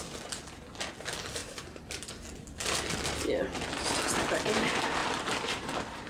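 Crinkling and rustling of a cross-stitch project bag and the linen and kit packed in it as they are handled: a few scattered rustles at first, turning into busier, continuous crinkling about halfway through.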